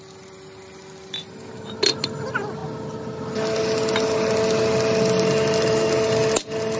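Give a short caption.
Hammer blows on steel fitting a bearing race into a truck wheel hub.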